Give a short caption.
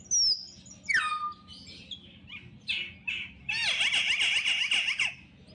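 Caged raja perling (Sulawesi myna) calling actively.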